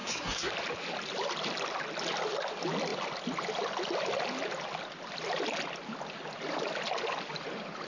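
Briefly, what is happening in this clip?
Lake water lapping against the shore in irregular soft swells.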